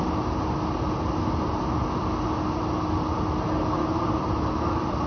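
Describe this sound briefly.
Steady hum of workshop machinery: an even rushing noise with one low, constant tone through it.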